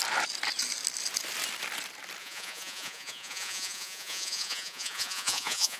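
Close rustling and crackling, like handling or brushing through dry material, with a cluster of sharp clicks near the end. A few short high bird chirps sound in the background.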